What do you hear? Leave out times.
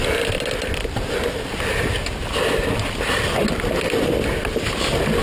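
Yamaha YZ450F dirt bike sliding down a steep slope of loose dirt and gravel: tyres crunching and skidding, with irregular rattles, clicks and creaks from the bike.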